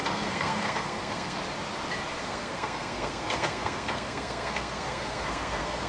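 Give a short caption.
Tracked hydraulic excavator's diesel engine running steadily while it works in a river, with a handful of sharp metallic clanks and knocks from the machine, over the constant rush of river water around its tracks.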